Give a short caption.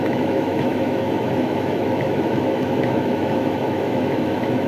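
A steady rushing kitchen noise, with a wooden spoon stirring glutinous rice in coconut milk in a stainless-steel pot and a few faint ticks of the spoon against the pot.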